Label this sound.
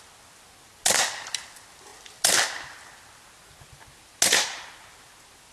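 pistol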